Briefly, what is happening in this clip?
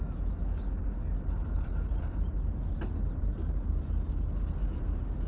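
Steady low rumble of wind buffeting the microphone outdoors, with faint small ticks scattered high above it.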